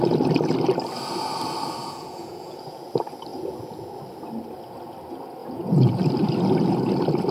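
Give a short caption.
Scuba diver breathing through a regulator underwater.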